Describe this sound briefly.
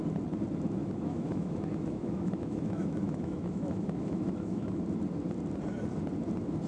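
Cabin noise of a Boeing 737-800 in its climb after takeoff: the steady, low drone of its CFM56 engines and the airflow, heard from inside the cabin.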